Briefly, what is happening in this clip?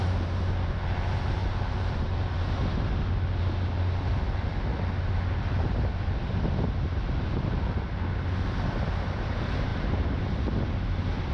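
Pilot boat's engines running steadily at cruising speed, a constant low drone, with wind buffeting the microphone and water rushing past the hull.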